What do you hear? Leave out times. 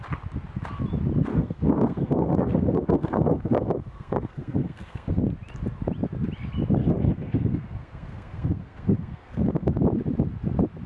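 Wind buffeting the camera's microphone.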